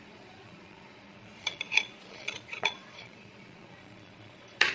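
A metal spoon clinking lightly against a metal bowl of raw liver several times, then one louder knock near the end.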